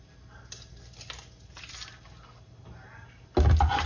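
Mostly quiet, then about three and a half seconds in a raw beef steak is laid into hot melted butter in a nonstick frying pan, giving a sudden low thump and a burst of sizzling.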